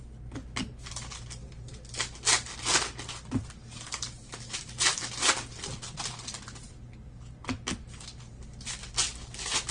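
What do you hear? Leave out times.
Foil trading-card pack wrappers being torn open and crinkled by hand, in repeated short bursts, over a steady low hum.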